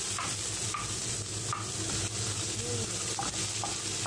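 Sliced onion, ginger and garlic sizzling in olive oil in a nonstick frying pan, with a wooden spatula stirring and scraping them in repeated short strokes.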